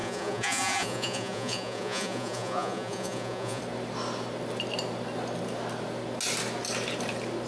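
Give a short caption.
Metal tongs and stainless steel serving-pan lids clinking against steel pans and ceramic dishes.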